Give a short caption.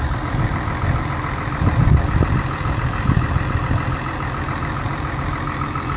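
Tractor engine running, heard from outside with an uneven rumble.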